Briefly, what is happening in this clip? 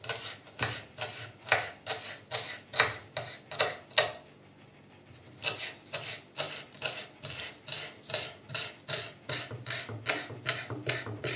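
Kitchen knife finely chopping fresh green garlic on a wooden cutting board.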